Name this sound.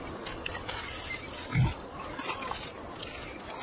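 ape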